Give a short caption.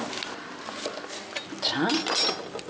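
Light kitchen handling at a cutting board.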